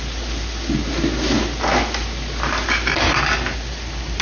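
Dry spaghetti rattling and clicking in a clear plastic storage container as it is picked up and handled, with one sharp click about three seconds in.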